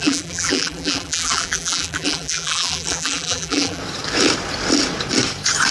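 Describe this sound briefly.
Close-miked crunching of hard clear ice being bitten and chewed.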